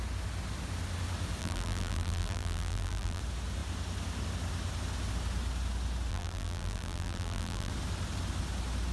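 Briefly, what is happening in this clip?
Shale shakers of a drilling-mud solids-control system running, their vibrator motors shaking the screens as wet cuttings pour off: a loud, steady machinery noise with a deep hum.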